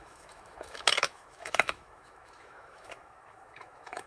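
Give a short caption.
A dog chewing a raw turkey carcass, its teeth crunching through the bones in scattered sharp cracks.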